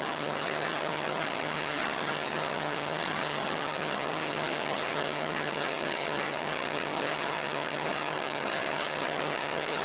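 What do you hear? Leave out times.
Arkansas & Missouri Railroad train rolling along, heard from aboard: steady wheel-on-rail noise with the wheels clicking over rail joints.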